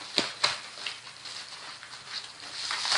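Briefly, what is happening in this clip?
Padded paper mailer being opened and handled: a series of short crinkling rustles.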